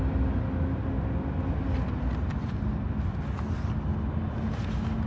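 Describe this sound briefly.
Steady low rumble of motor vehicles with engines running.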